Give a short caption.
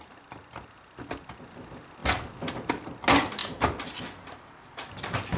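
Screwdriver prying and working at parts inside an open automatic transmission case.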